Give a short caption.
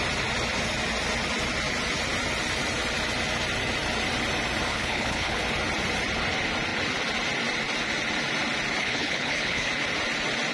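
Homemade band sawmill running steadily as its blade rips lengthwise through a squared mahogany log, a continuous even cutting whine with no breaks.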